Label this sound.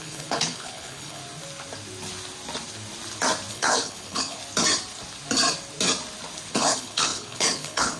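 frying pan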